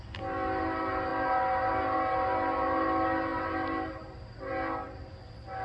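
Diesel freight locomotive's air horn blowing a chord in blasts for a grade crossing: a long blast, a short one, then another long one starting near the end, over a low rumble from the approaching train.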